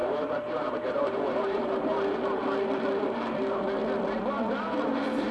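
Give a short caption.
CB channel 6 (27.025 MHz) AM reception through a shortwave receiver's speaker.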